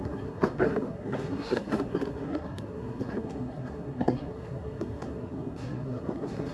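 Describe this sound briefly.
Rubber facepiece of a Soviet PBF gas mask being handled while its filter is pushed and buttoned into place: scattered soft knocks and rubbing over a steady low background rumble.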